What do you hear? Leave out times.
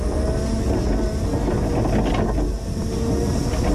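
Linde H20 EVO forklift running while plowing snow: a steady low engine drone with a whine that drifts up and down in pitch.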